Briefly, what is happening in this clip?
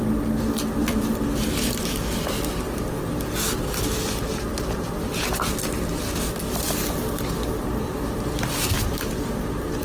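Paper pages of a paperback book rustling and flicking as a toddler's hands turn them, in short scattered bursts.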